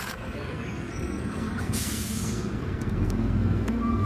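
Street traffic with a steady low engine rumble. About two seconds in, a truck's air brakes give a short, loud hiss that fades.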